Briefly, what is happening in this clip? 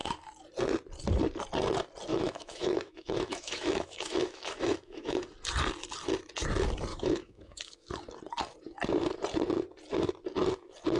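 Ice chunks crunched and chewed close to the microphone.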